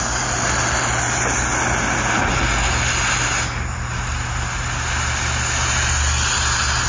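Burning fuse of a cheap smoke ball hissing and spitting sparks, then the smoke ball hissing as it starts to pour out yellow smoke. The hiss dips about three seconds in, then builds again.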